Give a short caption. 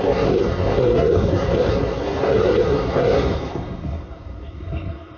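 Amtrak Coast Starlight led by two GE P42DC diesel locomotives approaching a grade crossing while the crossing bell rings steadily.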